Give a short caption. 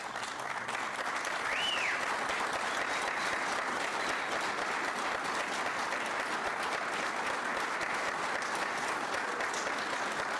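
Audience applauding steadily.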